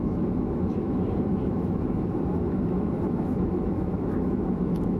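Steady cabin noise inside a Boeing 737-500 taxiing in after landing: its CFM56-3 engines at idle under a low rumble from the airframe.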